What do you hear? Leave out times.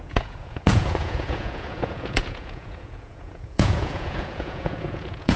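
Aerial firework shells bursting.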